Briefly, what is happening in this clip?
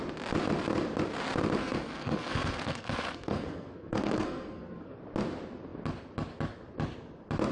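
Pangu Fireworks 'Mad Max' 144-shot, 25 mm consumer firework cake firing in rapid succession.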